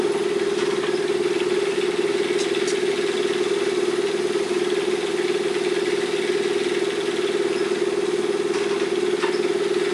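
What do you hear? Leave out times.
Steady drone of a running motor, unchanging throughout, with a few faint clicks over it.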